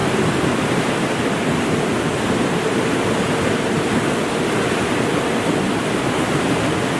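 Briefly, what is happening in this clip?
Torrential cloudburst rain pouring steadily, a dense, even hiss.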